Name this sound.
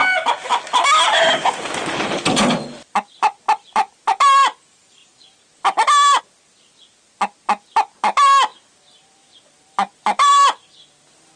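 chicken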